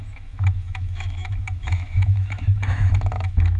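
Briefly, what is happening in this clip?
Steady riding rumble from a fat bike rolling on pavement, picked up by a camera mounted on the bike, with a few clicks.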